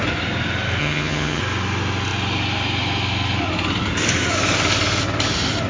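Fire hose spraying a jet of water in a steady hiss, over the steady low hum of a fire engine's pump running.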